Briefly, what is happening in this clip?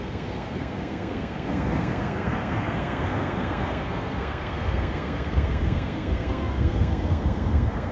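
Ocean surf: waves breaking and washing up a sandy beach, with gusts of wind rumbling on the microphone.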